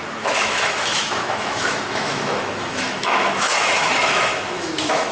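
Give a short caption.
Handling noise from fresh lotus seed pods being moved and set down on a ceramic plate, in several short rustling, scraping bursts.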